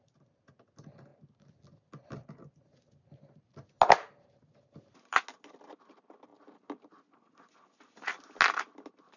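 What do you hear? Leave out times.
Solid copper house wiring being twisted into a pigtail with pliers: scraping and rustling of the stiff wire.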